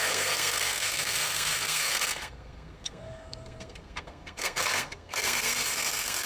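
Cordless impact wrench hammering on a steering rack clamp bolt: one long run of about two seconds, two short blips about four and a half seconds in, then another run of just over a second.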